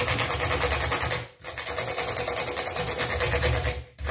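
A small bristle brush scrubbing across the keys of a detached laptop keyboard to clean out dust, in fast back-and-forth strokes. It breaks off briefly about one and a half seconds in, then carries on.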